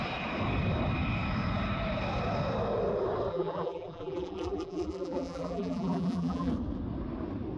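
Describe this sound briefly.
F-22 Raptor's twin Pratt & Whitney F119 turbofan engines roaring loudly as the jet flies its demonstration maneuvers overhead. The pitch of the roar sweeps up and down as the jet passes and turns.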